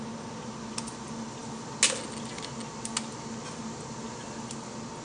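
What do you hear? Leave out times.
Blue crab shell clicking and cracking as it is pulled apart by hand: a handful of scattered sharp snaps.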